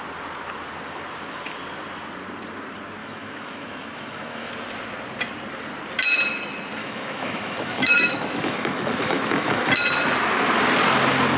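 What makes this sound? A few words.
crossing bell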